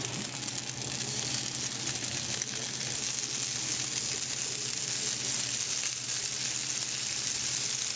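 Chicken breasts sizzling in hot olive oil in a frying pan, a steady sizzle that grows louder about a second in, over a steady low hum.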